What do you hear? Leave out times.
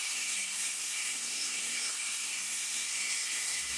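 Angle grinder and rotary tool grinding a steel knife blank: a continuous high grinding hiss of the abrasive wheel on steel.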